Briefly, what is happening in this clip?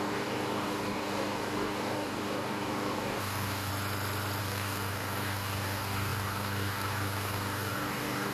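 Push mower's small single-cylinder engine running on charcoal lighter fluid in place of gasoline.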